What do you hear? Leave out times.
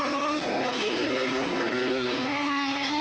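Grasstrack sidecar outfits racing round the track, several engines revving up and down through the bends and straights.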